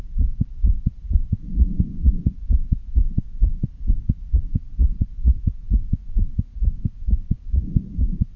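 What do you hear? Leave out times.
A person's heart beating fast, a steady, rapid run of low thumps as the heart valves open and close quickly.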